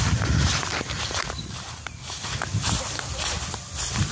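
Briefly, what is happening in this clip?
Footsteps on grass and irregular knocks from a hand-held phone being moved.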